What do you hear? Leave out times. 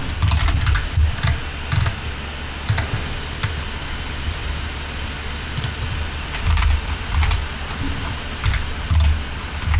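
Computer keyboard typing: single keystrokes and short quick runs of keys with pauses between.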